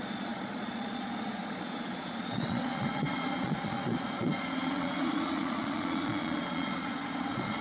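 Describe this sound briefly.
Succi-Lift SR5 hooklift's hydraulic pump whining steadily with the truck engine running, as the lift cylinder tips the bin up.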